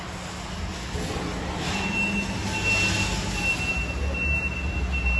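Heavy diesel truck engine running at idle, a low steady rumble that grows louder about one and a half seconds in. A thin high tone sounds over it from about one and a half seconds in, breaking off briefly now and then.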